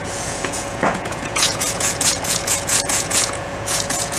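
Handling of tools and parts at an engine on a workbench: one sharp knock about a second in, then a run of light, quick clicks.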